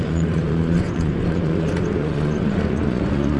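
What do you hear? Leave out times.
Wind buffeting the microphone with road and traffic noise on a moving bicycle.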